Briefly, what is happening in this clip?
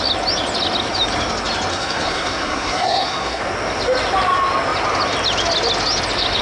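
Small birds chirping in many short, quick calls over a faint distant sound of an approaching diesel train.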